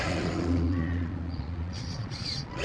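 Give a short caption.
RC car with a Mustang touring-car body making repeated runs.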